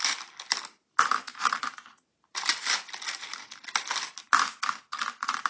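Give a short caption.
Hard gumballs clattering against each other and a clear plastic ornament-half dome as they are picked from a plastic tub and dropped in, in about six bursts of rapid clicks with short pauses between them.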